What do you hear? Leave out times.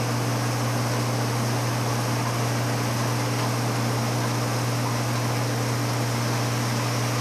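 Heavy thunderstorm rain as a steady hiss, over a steady low hum.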